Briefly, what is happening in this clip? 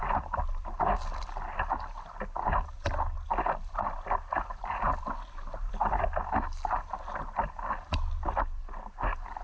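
Water splashing and lapping around an inflatable stand-up paddleboard as it is paddled: a continual run of short, irregular splashes over a low steady rumble.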